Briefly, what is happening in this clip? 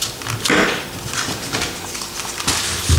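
Folded paper units of a 3D origami model rustling and crackling as they are handled and pushed into place.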